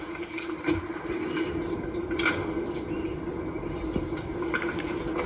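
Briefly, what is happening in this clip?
Hushed crowd ambience.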